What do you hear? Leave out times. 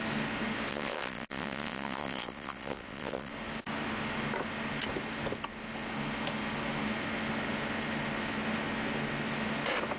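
Steady background hum and hiss, with scattered metallic clicks and clinks as an old hand-cranked grinder's gear housing is taken apart: a washer slid off a shaft and a wrench fitted to a nut.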